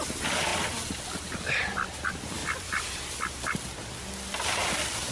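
Loose straw rustling as it is pulled and packed around the base of a chicken coop, with a run of about eight short poultry calls in the middle.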